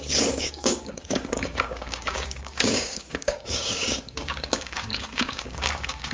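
Close-miked chewing of soft tteokbokki rice cakes coated in cheese sauce: wet, sticky mouth sounds in irregular bursts.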